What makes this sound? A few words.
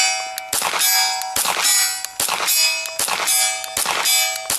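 pistol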